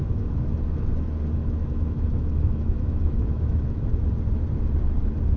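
Honda Hornet 900's inline-four engine running steadily at road speed through its newly fitted exhaust system, heard from the moving bike as an even, low rumble.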